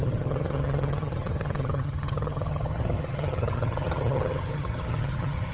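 Off-road race vehicle's engine running hard at speed as it races along the dirt course, a steady pulsing drone.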